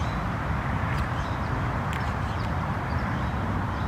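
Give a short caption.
Outdoor ambience: a steady low rumble with faint, scattered bird chirps and a couple of light clicks.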